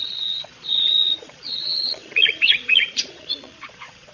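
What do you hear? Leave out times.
A flock of domestic pigeons cooing in a loft, a continuous low murmur, with many short high chirps and twitters over it throughout.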